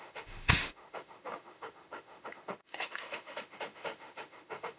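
A German Shepherd panting quickly in an even rhythm of several breaths a second. Two sharp knocks sound in the first second.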